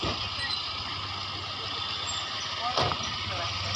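Street noise with a vehicle engine running and voices, and one sharp knock about three seconds in.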